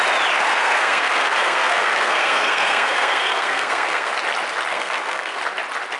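Large auditorium crowd applauding, the clapping gradually dying away.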